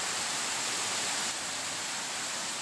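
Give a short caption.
Jōren Falls, a waterfall plunging into its pool: a steady rush of falling water.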